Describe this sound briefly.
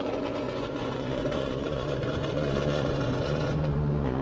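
Straight-piped 5.2-litre V10 of a Lamborghini Gallardo Super Trofeo Stradale running loud under way.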